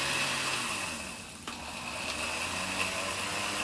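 Countertop electric blender running on a thick red onion mixture with no water added. Its motor sound sinks and quiets about one and a half seconds in, with a click, then picks up again and runs steadily.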